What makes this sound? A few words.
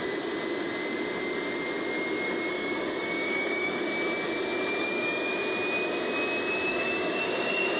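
jet engine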